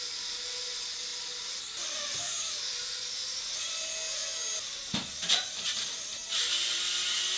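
Small toy quadcopter drone flying, its tiny motors and propellers giving a steady high whine that wavers in pitch. There are two sharp knocks about five seconds in, and the whine grows louder near the end.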